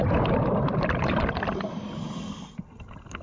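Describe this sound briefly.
A scuba diver breathing through a regulator.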